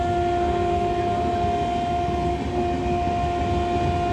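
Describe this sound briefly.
Passenger train running past on the rails with a constant wheel rumble, its locomotive horn held in long steady blasts.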